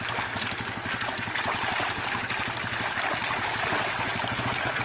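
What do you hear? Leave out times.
Carp (catla, rohu and mrigal) crowded in a drawn-up seine net, thrashing and splashing at the surface. The water churns continuously with frequent sharp splashes, over a steady low hum.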